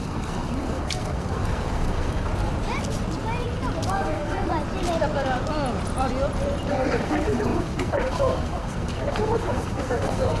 Tokio, Arakawa, Higashinippori district, near Olympic - bikes crossing streets near convenient store
a living neighborhood of tokyo, many people moving around riding bikes, beautiful ticking all over the place.
北葛飾郡, 日本, 28 March 2013, ~19:00